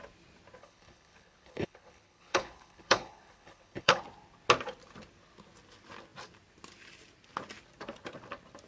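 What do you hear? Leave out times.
Handling sounds from work on a motorcycle's front wheel and brake drum.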